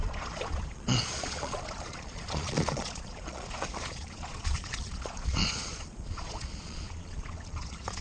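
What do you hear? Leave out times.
Water splashing and sloshing as a hooked flathead is pulled through the shallows toward the bank. Wind rumbles on the microphone, and there are several short knocks.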